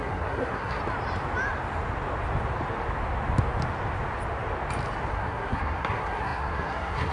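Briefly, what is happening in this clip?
Steady outdoor background noise.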